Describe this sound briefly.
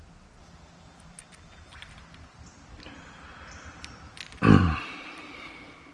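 Small birds chirping over quiet creek ambience.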